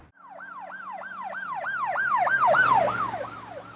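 Emergency vehicle siren wailing in quick rising-and-falling sweeps, about three a second. It starts suddenly, swells louder, then fades as it passes.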